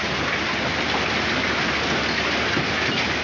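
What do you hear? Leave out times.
Heavy rain mixed with hailstones pelting a flooded road, a dense steady hiss of splashing with a few sharp ticks late on.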